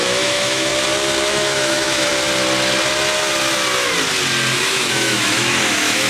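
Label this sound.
tractor engine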